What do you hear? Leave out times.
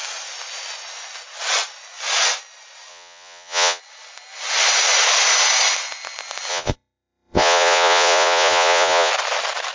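Stratospheric infrasound recorded by a microbarometer on a high-altitude solar balloon, played back as audio.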